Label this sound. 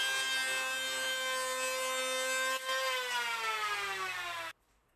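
power tool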